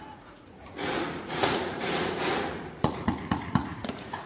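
Troops' boots and gear on the move through a doorway during a room-clearing entry: a stretch of scuffling and rustling, then about six sharp knocks in quick succession, like boots on a hard floor.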